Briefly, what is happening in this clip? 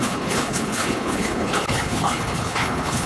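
Busy commercial kitchen din: a steady low rumble under frequent irregular clatter and knocks of cookware and utensils.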